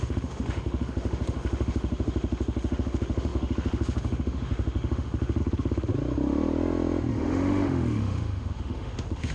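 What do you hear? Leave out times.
Suzuki DR-Z400 dirt bike's single-cylinder four-stroke engine, revving up and down again and again while riding a rough dirt trail. Clatter and a few sharp knocks are heard over the engine.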